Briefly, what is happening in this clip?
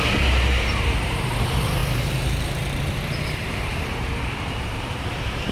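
City street traffic: cars and motorcycles driving past close by, with engines running and tyre noise.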